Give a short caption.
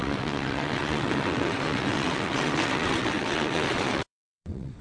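Burlington Northern freight train passing close by: loud, steady rumble and clatter of freight-car wheels on the rails.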